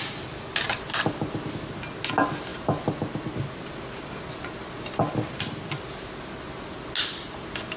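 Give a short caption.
Dry oven-ready lasagna noodles snapped by hand into pieces: scattered sharp cracks and clicks at irregular intervals.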